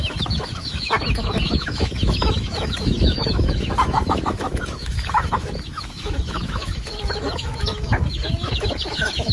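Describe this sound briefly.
A flock of chickens feeding: many chicks peeping in a constant high chorus, with hens clucking among them.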